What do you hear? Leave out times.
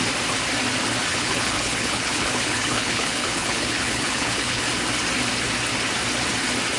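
Steady, even rushing noise that holds the same level throughout, with no separate clicks or knocks standing out.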